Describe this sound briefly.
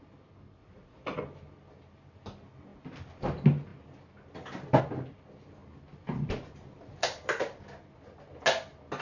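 Kitchen clatter: about a dozen separate knocks and clunks of pots, lids and utensils being handled, with short quiet gaps between them.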